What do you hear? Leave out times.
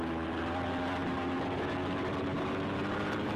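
Dirt bike engine running hard under load on a long uphill climb, its pitch wavering with the throttle.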